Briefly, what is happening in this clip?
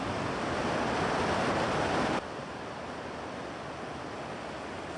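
Floodwater running over the road and down a rocky creek: a steady rush of flowing water.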